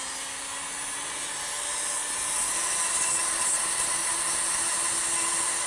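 Handheld rotary tool with a small cutter running steadily, its motor whining as it grinds wood out of a rifle stock's tang, relieving the area so bedding compound has room to fill.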